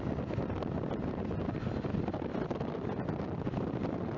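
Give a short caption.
Wind buffeting the microphone over the steady noise of a distant jet airliner taxiing.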